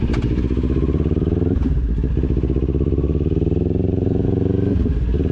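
Kawasaki Ninja 400 parallel-twin engine running as the bike rides off at low speed, a steady engine note with two brief breaks, about one and a half seconds in and near the end.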